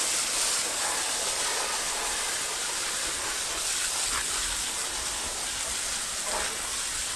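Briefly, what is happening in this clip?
Garden hose spraying water.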